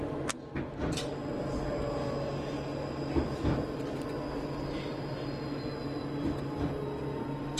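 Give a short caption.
Tram running on street track, heard on board: a steady motor hum over the rumble of the wheels on the rails, with a sharp click now and then.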